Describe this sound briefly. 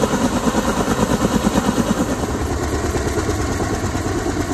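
Kaman K-MAX intermeshing-rotor helicopter in flight with a load on a long line: a rapid, steady beating of the rotor blades over engine noise.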